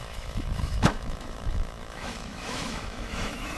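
Brushless-powered Arrma Nero RC monster truck running on loose gravel: a faint motor whine that rises and falls, with a single sharp knock about half a second in. Low wind rumble on the microphone runs underneath.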